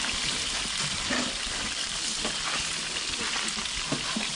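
Meat frying in hot oil: a steady sizzle with scattered small pops and crackles.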